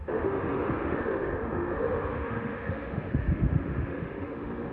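Jet airliner's engines heard from a distance: a steady rush with a faint whine, starting suddenly just after the start.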